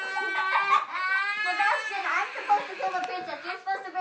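A young child's high-pitched, drawn-out wailing cry for about two seconds, followed by overlapping children's voices.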